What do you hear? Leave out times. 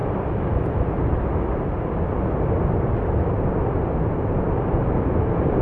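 Fagradalsfjall volcano erupting: a steady, rumbling roar of lava welling up, overflowing the crater and starting to fountain. It grows steadily louder as the lava jet rises, the build-up of one of its periodic fountaining episodes.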